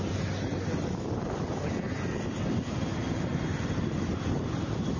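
Steady wind rush on the microphone and road noise from a moving motorcycle.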